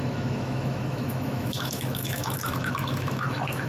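Water poured from a wooden box ladle into a small ceramic tea cup: a light knock about two seconds in, then a short, bubbly trickling splash.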